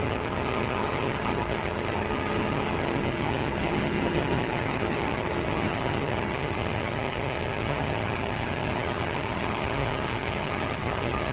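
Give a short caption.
Seibu 2000 series electric train running at speed, heard from inside the passenger car: the steady hum of its field-chopper-controlled traction equipment over the rumble of wheels on rails.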